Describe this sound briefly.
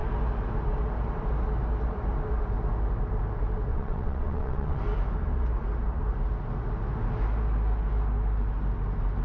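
A car driving on a road, heard from inside the cabin: a steady low engine hum under tyre and road noise.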